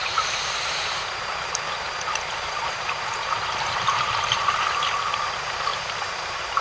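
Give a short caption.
Underwater sound picked up through a diving camera: a constant faint crackle of small clicks.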